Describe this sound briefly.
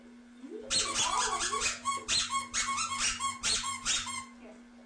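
High-pitched squeaks.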